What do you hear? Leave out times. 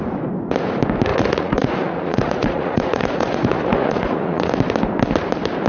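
Aerial fireworks going off.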